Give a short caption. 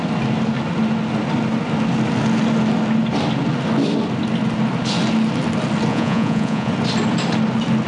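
Chicken pieces deep-frying in hot oil in a wok, sizzling hard, over a steady low hum.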